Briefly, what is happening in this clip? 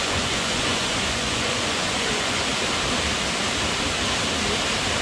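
A tall waterfall plunging into a pool, making a steady, even rush of falling water that does not change.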